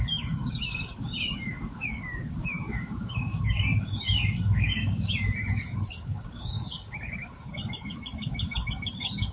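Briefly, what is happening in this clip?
Several songbirds singing and chirping together in a dense run of short warbled phrases and chirps.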